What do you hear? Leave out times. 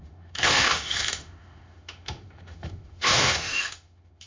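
Cordless impact wrench hammering wheel nuts loose.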